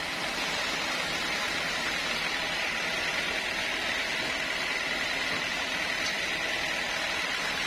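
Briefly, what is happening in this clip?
Band sawmill running without cutting, a steady loud mechanical whir and hiss from its motor and moving blade.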